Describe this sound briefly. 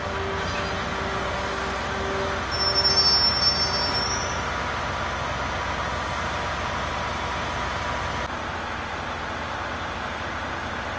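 Speno RR16-M14 rail grinding train running steadily while standing.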